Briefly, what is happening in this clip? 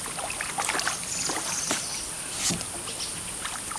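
A hooked carp splashing at the surface as it is played in on a rod. The splashes are faint and come in two spells.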